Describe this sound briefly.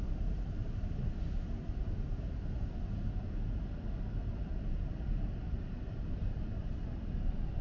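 TTC Line 2 subway train running through the tunnel, heard from inside the car: a steady low rumble of wheels on the track.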